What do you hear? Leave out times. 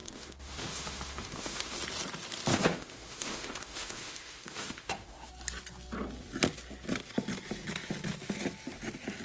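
Plastic bubble wrap crinkling and rustling as it is handled and pulled away from a cardboard box, with irregular sharp crackles throughout.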